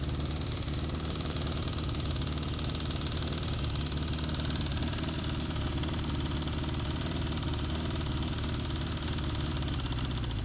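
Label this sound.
motorcycle engine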